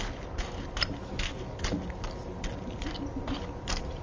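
Loud chewing of crunchy food close to the microphone: a steady run of sharp crunches, about two and a half a second.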